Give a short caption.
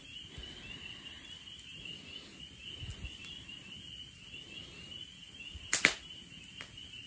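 Wood fire crackling in a metal fire pit.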